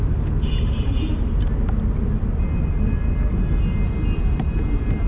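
Steady low rumble of street traffic, with a few sharp clicks and a faint steady high tone that comes in about halfway through.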